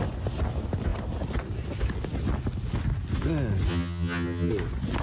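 Footsteps crunching through deep snow: an uneven run of soft thuds and crunches from a person and a leashed dog pushing through it.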